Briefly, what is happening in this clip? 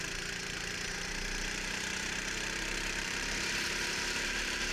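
Go-kart engine heard onboard at racing speed, its pitch rising and falling with the throttle through the corners, over a steady hiss of wind and spray from the wet track.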